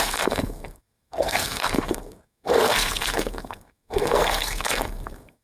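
Water splashing in about five separate bursts of roughly a second each, every one with sharp splashy spikes, separated by silent gaps.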